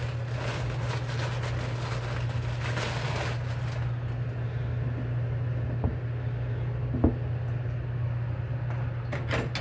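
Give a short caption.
Food-preparation handling sounds.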